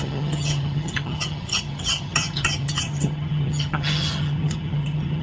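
Metal cutlery clicking and scraping against a metal plate as the last ramen noodles are scooped up and eaten, with brief slurps between the clicks.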